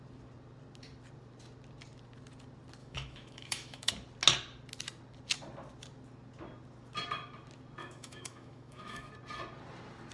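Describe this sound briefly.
Paper and clear sticky tape being handled and pressed together: scattered crinkles and small clicks.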